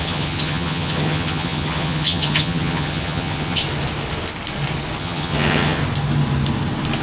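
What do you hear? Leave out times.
Batter-coated baby corn pieces deep-frying in hot oil: a steady hissing sizzle with scattered crackles.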